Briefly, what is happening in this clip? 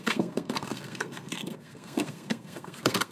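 Cardboard collector's box being opened by hand: scattered taps, scrapes and rustles as the flaps and packaging are worked loose.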